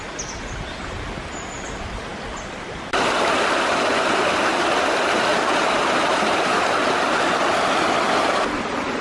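Shallow river water rippling and rushing over stones, a steady wash of flowing water. It gets clearly louder about two and a half seconds in and drops back a little shortly before the end.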